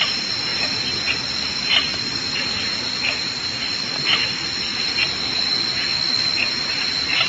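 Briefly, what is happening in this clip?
Steady high-pitched drone of night insects.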